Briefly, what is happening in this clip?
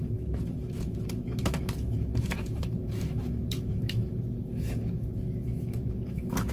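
Close-up eating sounds: irregular small clicks and mouth smacks as a person chews beef noodle soup picked up with chopsticks.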